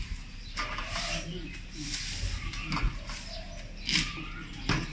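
Aluminium walking frame being set down on concrete, a few sharp taps spaced a second or so apart as it is moved forward, with birds chirping.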